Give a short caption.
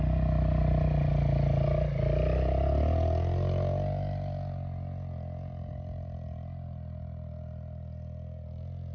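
Small Yamaha ATV engine running under a rider, revving up and easing off so that its pitch rises and falls repeatedly.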